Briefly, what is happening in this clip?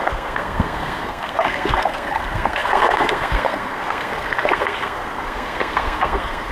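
Shallow river water running and lapping close by.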